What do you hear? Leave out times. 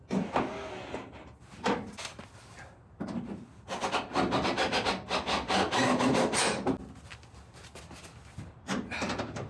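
Cordless drill working into the sheet-metal roll pan and truck body in several short bursts, with knocks and clicks of the panel and tools being handled between them.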